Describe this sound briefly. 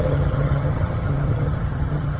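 V-22 Osprey tiltrotor flying past, its rotors and engines making a steady low rumbling drone.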